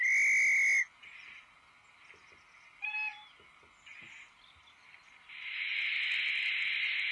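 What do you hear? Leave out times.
Sound-fitted OO gauge model steam locomotive playing steam sounds through its small speaker.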